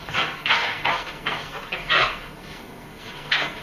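Small wet dog rubbing and rolling on a blanket-covered couch to dry himself after a bath: quick bursts of fabric rustling and scuffing, with a short lull about two and a half seconds in.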